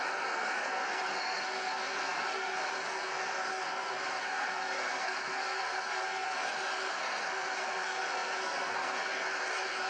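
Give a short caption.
Airbus A380's four Engine Alliance GP7200 turbofans running at low taxi power as the airliner rolls slowly past: a steady whine made of several held tones over an even rushing noise.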